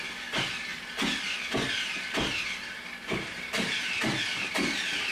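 A small child eating mango: wet mouth sounds of chewing and slurping, a smack about twice a second.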